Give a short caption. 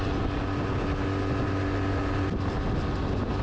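A boat's outboard motor running steadily at speed, with water rushing along the hull.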